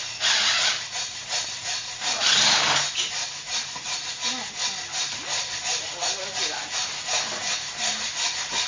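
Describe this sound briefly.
Cordless drill boring holes through thick plastic pipe, the bit chattering and grinding through the wall.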